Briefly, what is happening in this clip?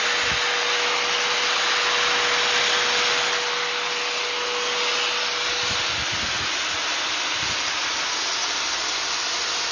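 Corded electric angle grinder with an abrasive disc grinding a metal stair railing: a loud, steady motor whine over harsh scraping.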